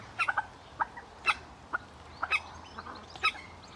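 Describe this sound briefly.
Recorded common moorhen calls.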